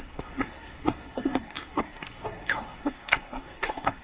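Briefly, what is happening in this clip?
Close-miked biting, crunching and chewing as crispy fried pork and a long green chili are eaten by hand.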